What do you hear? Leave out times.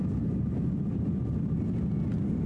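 Cabin noise of an Airbus A330-300 with Rolls-Royce Trent 700 engines taxiing. A steady low rumble from the engines at taxi power and the rolling airframe, with a faint steady engine whine above it.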